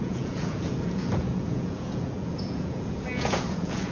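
Supermarket background noise: a steady low rumble with faint voices, and a short rustle near the end.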